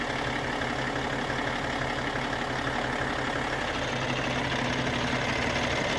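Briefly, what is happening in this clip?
Cummins ISX15 inline-six diesel of a 2014 Peterbilt 367 idling steadily.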